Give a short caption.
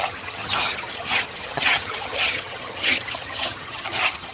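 Knife scraping the scales off a whole fresh fish on a concrete ledge.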